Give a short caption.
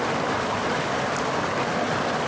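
Steady rush of running stream water, with a few faint light clicks here and there.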